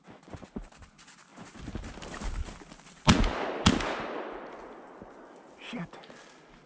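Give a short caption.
Footsteps crunching through snow and brush, broken by shotgun shots at flushing ruffed grouse that miss.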